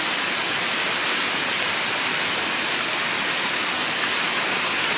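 Steady rain, an even hiss of drops falling on the ground around.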